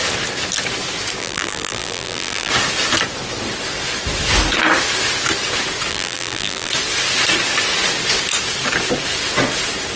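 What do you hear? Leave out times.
Scattered small clicks, taps and plastic knocks from hands working inside an opened laptop's plastic base, handling small parts and connectors.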